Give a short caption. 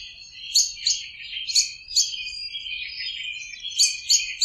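Evening bird chorus: softer warbling throughout.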